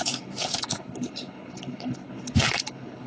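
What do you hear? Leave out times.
Foil trading-card pack wrapper and cards handled by hand: a run of light, quick crinkles and ticks.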